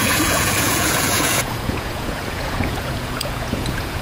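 Steady rush of flowing creek water that cuts off abruptly about one and a half seconds in. What remains is a faint, quiet outdoor background with a few soft ticks.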